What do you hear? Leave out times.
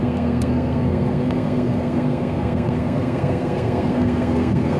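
Jet ski engine running steadily as it tows a wakeboarder, a constant drone that grows slightly louder as the craft comes closer.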